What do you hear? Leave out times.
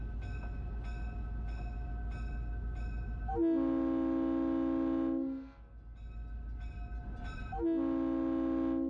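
Air horn of CF7 diesel locomotive No. 2600 sounding two rounds of loud chord blasts over the steady rumble of its EMD 567 prime mover.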